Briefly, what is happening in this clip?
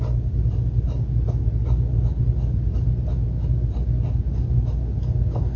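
Soft, irregular scratching and small taps of a small applicator being rubbed and dabbed on a plastic model ship hull to blend in a weathering wash, over a steady low hum.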